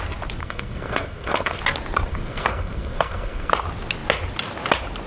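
Wooden baton striking the spine of a CRKT Seismic folding knife, driving the blade down through a very hard split piece of wood: a dozen or so sharp knocks at about two a second.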